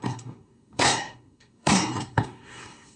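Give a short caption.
Irregular handling noise: bumps, rustles and several sharp knocks as someone moves about.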